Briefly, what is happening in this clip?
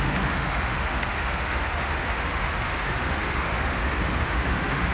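Crowd applauding, a steady rushing clatter of many hands, over a continuous low rumble.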